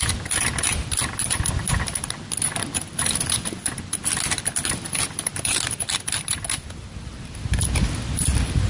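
Thin metal pick scratching and picking rust out of the threads on the end of a rusty strut shaft: a quick, uneven run of short scrapes and clicks to clean the threads before the nut is removed. The scraping stops about three-quarters of the way through.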